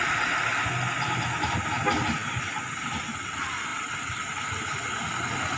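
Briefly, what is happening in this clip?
Diesel engine of a loaded light dump truck running steadily at low revs, with a steady hiss over it.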